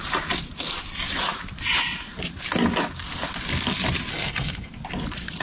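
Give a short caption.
Scattered knocks and clatter from a metal kettle being set down and firewood being pushed into a small wood fire.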